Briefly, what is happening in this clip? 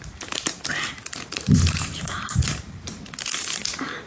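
Clear plastic candy wrapper crinkling and tearing as it is handled and opened by hand.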